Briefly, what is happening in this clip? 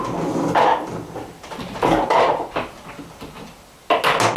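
Foosball in play: the ball cracking off the plastic men and the table's walls, with the rods sliding and rattling and the men clattering as they are jerked and spun. The knocks come fast and irregular, some much louder than others.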